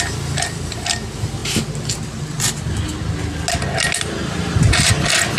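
Steel differential gears of a Mitsubishi Colt Diesel truck axle clinking and tapping as they are set by hand into the differential case: scattered light metallic clicks, coming louder and closer together in the last two and a half seconds.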